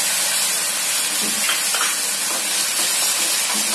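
Wet tomato-and-spinach paste sizzling steadily in hot oil in a nonstick kadai, with a wooden spatula scraping through it now and then.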